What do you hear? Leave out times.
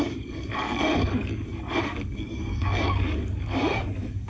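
Metal spoon working a layer of cornstarch on top of water in a glass, making faint, irregular soft scraping strokes.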